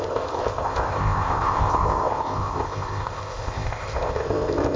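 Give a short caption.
A mountain bike riding down a dry, stony dirt singletrack: a steady, uneven rushing rumble of knobby tyres rolling over dirt and rocks, with a few sharp knocks.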